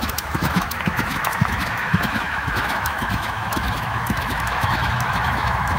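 Hoofbeats of a ridden horse moving on a sand-and-gravel arena: soft, dull thuds in an uneven rhythm. A steady hiss underneath grows louder toward the end.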